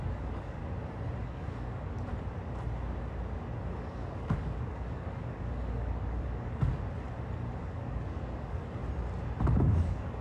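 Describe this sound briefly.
Dull thumps from a workout of dumbbell power cleans on a wooden floor.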